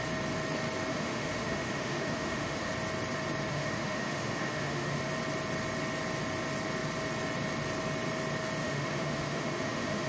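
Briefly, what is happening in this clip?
A machine running steadily: an even rushing noise with a constant whine in it, unchanging throughout.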